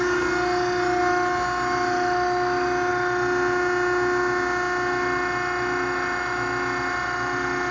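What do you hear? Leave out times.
BACE V63OCC vertical baler's electric motor and hydraulic pump running with a steady whine as the platen is driven down.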